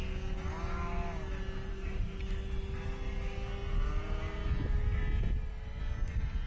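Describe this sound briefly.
Fox .45 two-stroke glow engine of an RC model airplane in flight, a propeller whine whose pitch rises and falls several times as the plane manoeuvres.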